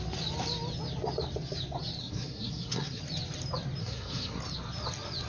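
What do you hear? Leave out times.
Chickens clucking at intervals over a continuous high, rapid chirping.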